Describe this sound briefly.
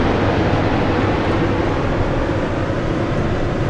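Steady rushing noise of surf and wind coming in through the open van door, easing off slightly.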